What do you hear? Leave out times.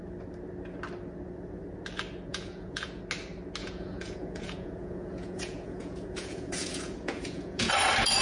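Metal kitchen tongs clicking and tapping against a cooking pot as spaghetti is tossed in it.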